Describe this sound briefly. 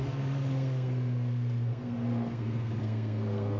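Mazda Miata race car's four-cylinder engine heard from inside the cockpit under racing load. The engine note climbs and falls again and again with throttle and gear changes.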